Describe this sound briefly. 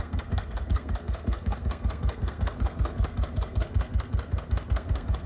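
Lister A single-cylinder stationary engine running steadily through a fitted alternative exhaust silencer, an even, regular beat of firing strokes.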